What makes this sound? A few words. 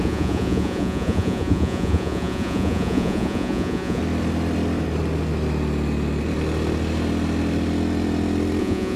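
motorcycle engine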